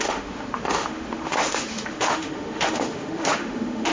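Footsteps crunching on a gravel path at a steady walking pace: six steps, about one every two-thirds of a second.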